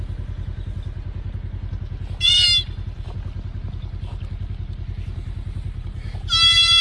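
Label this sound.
deer fawn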